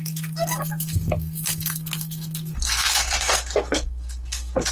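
A small cardboard toy box and its packaging handled and opened by hand: scattered clicks, then a short burst of tearing and crinkling about three seconds in.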